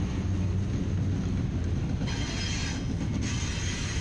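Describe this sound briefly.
Double-stack container well cars rolling past with a steady low rumble, their steel wheels squealing against the rail from wheel-on-rail friction.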